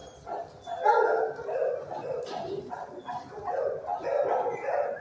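Shelter dogs barking and yelping together in a concrete-block kennel: a continuous, overlapping din of several dogs with no break.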